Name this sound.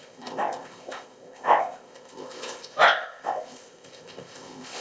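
dog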